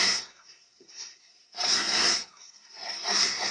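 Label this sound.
plastic bag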